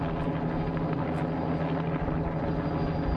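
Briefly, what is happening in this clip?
Helicopter flying overhead: a steady drone of rotor and turbine engine with a faint high whine.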